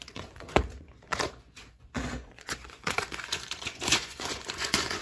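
Plastic wrappers of cello trading-card packs crinkling and tearing as they are ripped open by hand, in irregular crackling bursts, with a lull of about a second near the middle.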